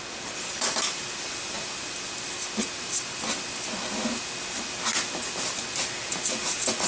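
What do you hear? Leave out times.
Short, light scratching strokes of a thin drawing tool on the paper of a charcoal portrait, with a few sharper taps scattered through.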